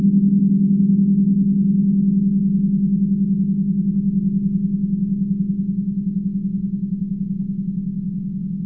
Vilnius, Lithuania, kind of Aeolian harp
aome kind of abandoned flag pole. tall and rusty with not less rusty wire. and it plays in breeze! you cannot hear it with naked ear but with help of geophone....
Vilniaus miesto savivaldybė, Vilniaus apskritis, Lietuva